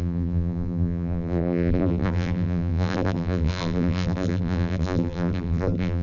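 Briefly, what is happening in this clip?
Footsteps on a wooden practice staircase.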